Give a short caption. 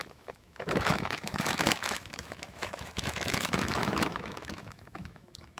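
Crinkling and crunching of a Hot Cheetos snack bag being handled close to the microphone.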